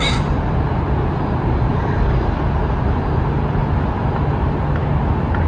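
A crow cawing twice, about a second apart, over a steady low rumble of distant city traffic.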